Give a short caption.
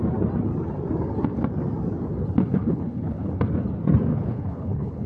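Fireworks display going off.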